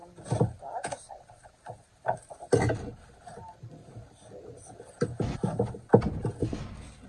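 Stiff paper gift bag rustling, with short taps and knocks as it is handled and ribbon handles are threaded through its punched holes. The loudest knock comes about six seconds in.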